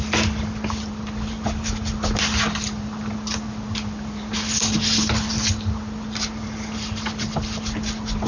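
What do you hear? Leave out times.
Scattered soft taps and brushing scuffs of a round foam ink blending tool being dabbed on an ink pad and rubbed along the edges of paper pieces, over a faint steady hum.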